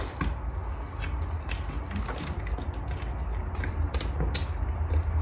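Close-up eating sounds: scattered light clicks and crackles from handling and biting into a loaded vegan burger, over a low steady hum.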